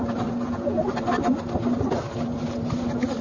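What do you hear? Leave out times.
Hands kneading sticky bread dough in a stainless steel bowl.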